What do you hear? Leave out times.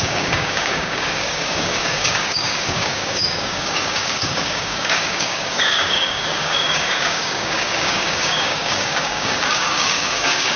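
Jar-capping and conveyor line of a chocolate-spread filling machine running: a continuous clatter of glass jars and metal parts with hiss and many small clicks.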